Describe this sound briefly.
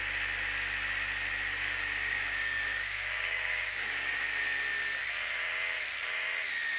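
Hilti TE 4-A18 cordless rotary hammer drilling into a concrete block column. It runs steadily.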